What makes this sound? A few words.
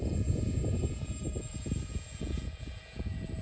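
ducted fan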